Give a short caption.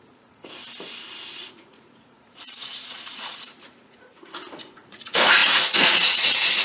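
Pressurized spray hissing from a nozzle into a mower's wiring-harness connector to clean it out. Two quieter short hisses come first.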